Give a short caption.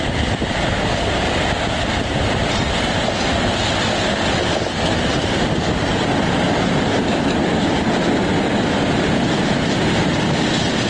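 A freight train of tank wagons rolling past close by: a steady, continuous rumble and clatter of steel wheels on the rails.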